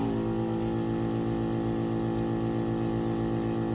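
Airbrush blowing a steady hiss of air and alcohol ink across the paper, over a steady low hum.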